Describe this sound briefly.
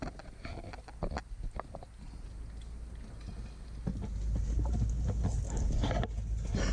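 Footsteps crunching on dry dirt and gravel, with wind rumbling on the microphone.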